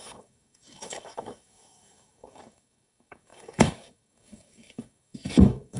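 Pages of an old hardback book rustling as they are leafed through, then a sharp clap as the book is shut just before three and a half seconds in, and a louder, duller thump near the end as it is laid down on a wooden table.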